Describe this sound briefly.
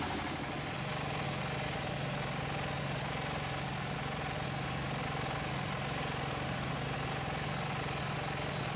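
Band sawmill running with a steady motor hum as the blade saws through a teak log.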